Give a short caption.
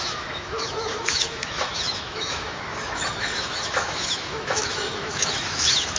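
Many small birds chirping and twittering in quick, overlapping short calls.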